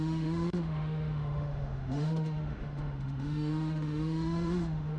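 Yamaha motocross bike engine accelerating hard, its pitch climbing twice with a dip in between, then backing off near the end.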